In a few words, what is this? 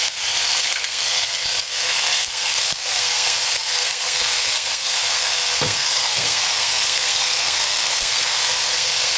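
chopping and frying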